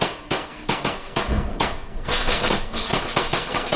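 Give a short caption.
Airsoft gunfire.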